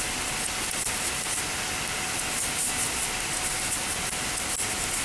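Metal knitting needles working stitches: faint, irregular light clicks and scratches over near silence.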